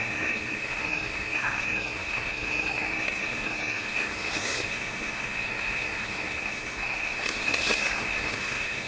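Outdoor ambience with a steady, high insect trill. A short chirp comes about one and a half seconds in, and brief rustling noises come around four and a half and seven and a half seconds in.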